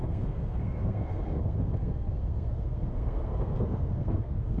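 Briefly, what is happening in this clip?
Wind rushing over the microphone of a rider on a fast-moving e-bike: a loud, steady low rumble that flickers in strength, with no clear motor tone.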